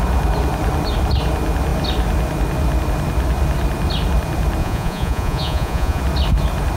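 Outdoor ambience with a bird giving short, sharp, falling chip notes every half second to a second, over a steady low rumble. Two low thumps come near the end.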